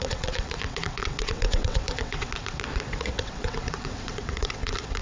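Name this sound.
tin tapping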